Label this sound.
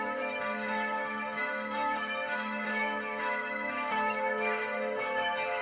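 church bell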